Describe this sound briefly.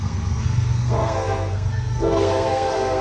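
Horn of CSX locomotive 911, a GE ES44AC, sounding in several blasts as it passes, the last long blast dropping in pitch as the locomotive goes by, over the diesel engine's rumble.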